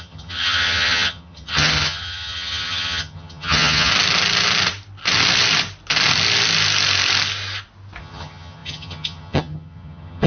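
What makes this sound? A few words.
impact driver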